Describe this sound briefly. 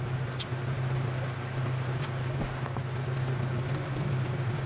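A steady low mechanical hum with scattered sharp clicks and metallic clinks over it.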